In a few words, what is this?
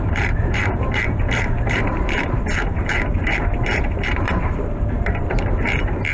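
socket ratchet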